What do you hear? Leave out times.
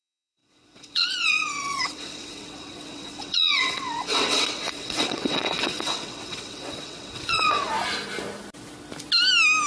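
Cat mewing: high calls that fall in pitch, in pairs, with a low steady hum and rustling noise between them.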